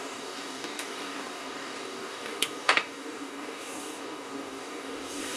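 Pen strokes scratching on a luxury vinyl plank as cut points are marked, with a few light clicks and taps from handling, the sharpest about two and a half seconds in, over a steady fan-like hum.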